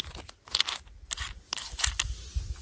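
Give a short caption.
Hard plastic toy pieces and surprise-egg capsule halves being handled, giving a string of sharp clicks, crackles and scrapes. A low wind rumble on the microphone runs underneath.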